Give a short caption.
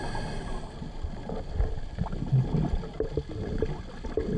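A scuba diver breathing through a regulator, heard underwater.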